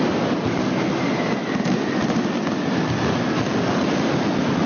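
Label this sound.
firecrackers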